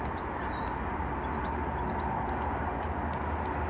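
Steady low background hum and hiss, with a few faint ticks and no clear single event.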